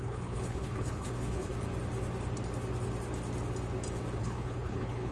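Steady low hum of the Nuwave Brio air fryer oven running as it preheats to 400 degrees, with faint, scattered light ticks and scratches as seasoning is sprinkled onto raw ribeye steaks on a plate.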